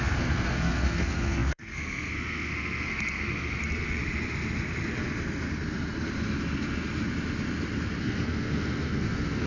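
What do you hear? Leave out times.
Swaraj 8100 combine harvester running while harvesting: a steady drone of engine and threshing machinery.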